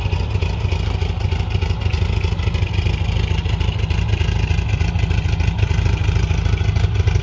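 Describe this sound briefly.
A 1964 MGB roadster's 1.8-litre four-cylinder engine runs at a steady low speed as the car drives slowly past.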